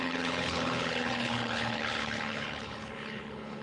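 Propeller engine of an aerobatic biplane, a steady drone whose pitch sinks slightly, growing a little quieter near the end.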